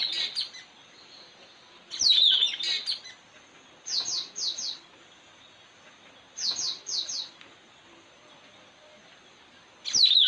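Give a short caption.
Blue-rumped parrots (nuri tanau) calling.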